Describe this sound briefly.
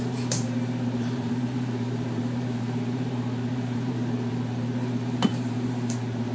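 Steady low mechanical hum, like a household fan running.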